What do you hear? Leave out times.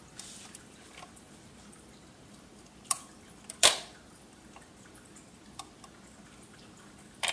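Dual 1019 automatic record changer cycling, with a series of sharp mechanical clicks and clacks from the changer and spindle as a record drops onto the platter.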